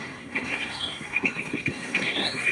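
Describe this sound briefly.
Birds chirping repeatedly, over the soft rhythmic squirts of milk from a cow's teats into a small plastic bucket during hand milking.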